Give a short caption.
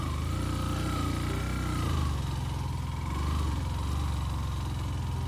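Motorcycle engine running under way on a dirt track.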